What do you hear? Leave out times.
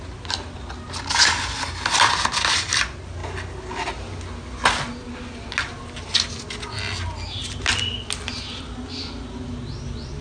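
Cardboard product box and card packaging tray of an adapter being opened and handled: scattered clicks and taps.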